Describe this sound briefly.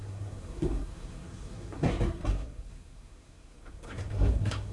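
Elevator doors working: a thump.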